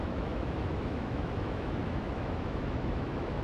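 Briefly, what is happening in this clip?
A tall waterfall with a drop of about ninety feet pouring steadily: an even rushing wash of falling water with no breaks or changes.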